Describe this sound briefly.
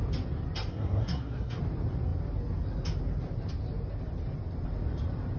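Funicular car running steadily on its rails, heard from inside the cabin as a continuous low rumble.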